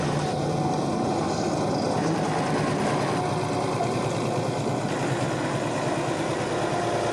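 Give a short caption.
Small narrow-gauge diesel locomotive's engine running with a steady low hum as it rolls slowly toward and past, growing louder as it comes close.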